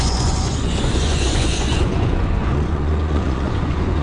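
Boat engine running steadily with a deep rumble, under a hiss of wind and water noise. Short high whines sound in the first two seconds.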